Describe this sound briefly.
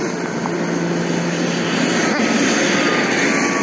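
Vehicles passing on an expressway.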